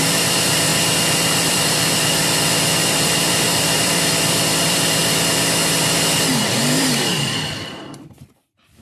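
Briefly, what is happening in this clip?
Countertop blender switched on and running steadily, emulsifying oils, melted beeswax and aloe juice into lotion. Its pitch dips and recovers briefly before it is switched off and spins down.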